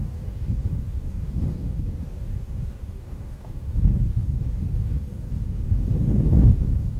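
Wind buffeting the microphone: a gusty low rumble that swells about halfway through and again near the end.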